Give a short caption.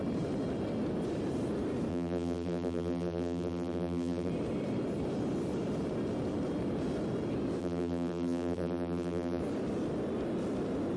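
Pickup V8 with open exhaust running at road speed, a steady roar mixed with wind rush.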